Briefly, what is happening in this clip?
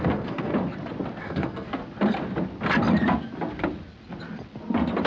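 Urban street sounds.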